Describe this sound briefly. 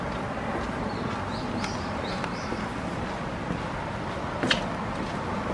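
Outdoor forest-path ambience: a steady low rumble.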